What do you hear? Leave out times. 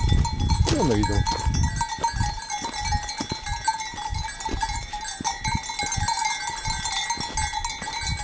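Bells worn by a flock of grazing sheep ringing continuously as the sheep move, with a bleat or two. Low rumbling bursts of wind on the microphone come and go.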